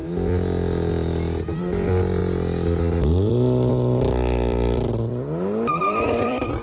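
Volkswagen Golf GTI fitted with a Golf 7 R engine, its turbocharged 2.0-litre four-cylinder revving: the engine note holds, rises sharply about three seconds in, drops away, then climbs again near the end.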